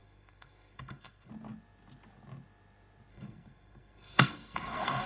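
Tonic paper trimmer cutting 220 gsm black cardstock: a few faint soft knocks as the card is positioned, then a sharp click about four seconds in, followed by about a second of scraping as the blade runs through the card.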